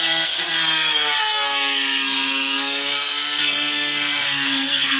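Handheld angle grinder with a thin cutting disc cutting through a car's hood panel: a steady high whine with a hiss of disc on metal. Its pitch sags a little under load around the middle and picks up again near the end.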